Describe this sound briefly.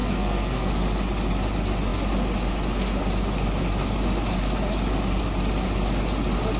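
Heavy truck's diesel engine idling steadily, a constant low drone with no revving or change.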